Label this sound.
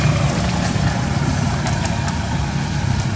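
motorbike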